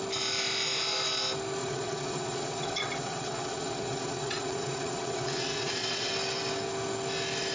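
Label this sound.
wood lathe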